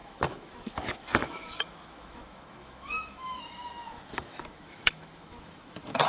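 Metal parts of an antique Willcox & Gibbs sewing machine clicking, knocking and rattling as they are handled, with a sharp click about four and a half seconds in and a louder rattle soon after. A cat meows twice briefly, rising then falling, about two and a half seconds in.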